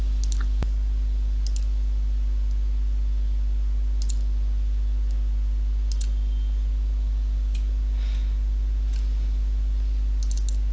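Computer mouse clicking: about ten scattered single clicks over a steady low hum.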